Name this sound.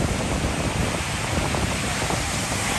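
ocean waves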